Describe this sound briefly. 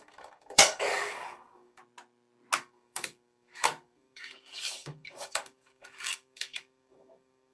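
Small neodymium magnetic balls snapping together: sharp single clicks and quick rattling runs of clicks.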